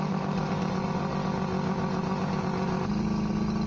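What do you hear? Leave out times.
1978 Johnson 115 hp V4 two-stroke outboard engine running steadily out of the water.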